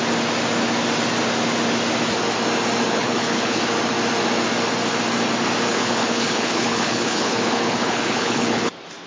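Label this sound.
welder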